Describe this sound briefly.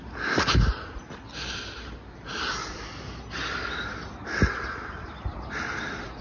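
Close-up noise of a person on foot with a handheld phone.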